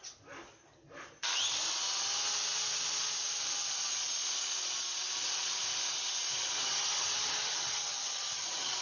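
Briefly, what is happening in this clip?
A few light knocks and clicks of handling.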